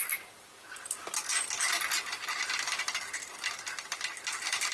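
Small steel machine parts clinking and scraping against each other as they are handled and fitted together on an arbor, in a fast, irregular run of light metallic clicks from about a second in.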